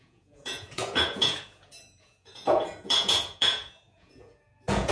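Kitchen containers and utensils clattering as they are handled: three bursts of knocks and clinks with a little ringing, a couple of seconds apart.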